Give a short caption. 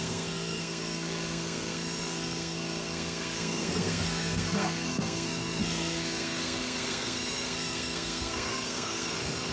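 Electric pressure washer running, its motor and pump giving a steady hum under the hiss of the water jet spraying a concrete floor, with a few louder, uneven spells of spatter.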